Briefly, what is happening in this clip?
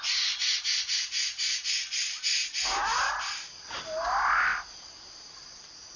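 Tropical rainforest animal sounds.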